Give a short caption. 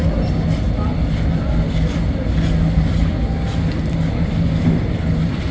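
Busy airport terminal ambience: a steady hubbub of distant voices and movement.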